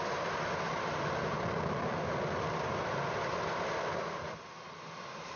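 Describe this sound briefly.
The J16-B jet kart's jet engine running with its afterburner, fitted with a new flame holder, lit.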